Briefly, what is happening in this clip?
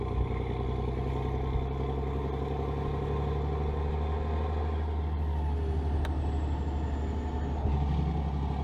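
Volvo F16 intercooled six-cylinder turbodiesel truck engine and exhaust heard from the cab while driving.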